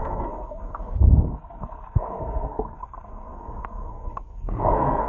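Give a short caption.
Muffled underwater water noise from a camera held below the surface while snorkelling: gurgling and rushing water that swells and fades irregularly as the swimmer moves.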